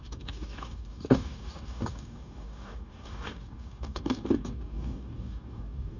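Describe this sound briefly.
A few scattered knocks and clicks of a cardboard box being handled and lifted off a leather car seat, over a low steady rumble.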